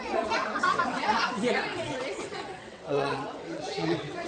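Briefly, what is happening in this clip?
Several children's voices chattering and calling out over one another, with no single clear speaker.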